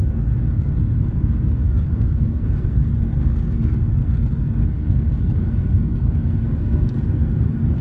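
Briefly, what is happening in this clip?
Cabin noise of a Boeing 737-900ER on its takeoff roll, heard from a window seat over the wing: the CFM56-7B turbofan engines running at takeoff thrust, a steady deep rumble with a steady hum over it.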